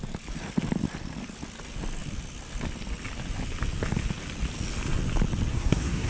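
Mountain bike rolling fast down a gravel road: tyre noise on the gravel and the bike rattling over bumps, with wind rumble on the camera microphone, getting louder toward the end as speed builds.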